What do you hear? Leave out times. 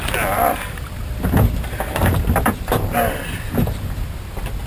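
A fish being gaffed and hauled over the gunwale into a small open boat: several sharp knocks against the hull.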